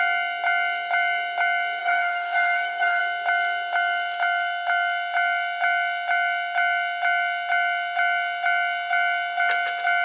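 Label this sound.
crossing bell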